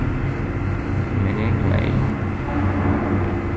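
Steady low background hum, with a faint voice murmuring briefly around the middle.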